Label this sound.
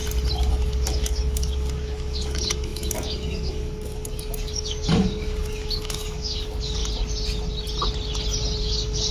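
chicken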